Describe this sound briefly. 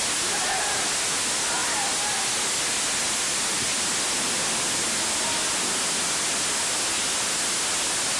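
Heavy rain falling: a loud, steady hiss throughout, with faint voices now and then.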